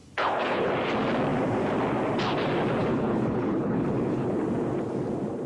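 Thunderclap: a sudden crack about a third of a second in, a second crack about two seconds later, then a long rumble that eases slightly near the end.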